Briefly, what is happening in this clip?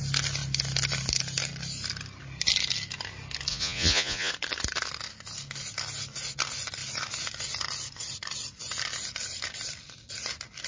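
Aerosol spray paint can hissing in a long run of short bursts with brief breaks between them.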